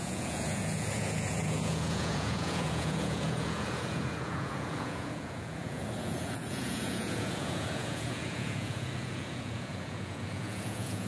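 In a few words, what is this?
bus engine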